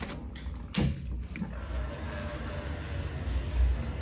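Wind buffeting a phone's microphone, a low rumble that swells near the end, with a single sharp click about a second in.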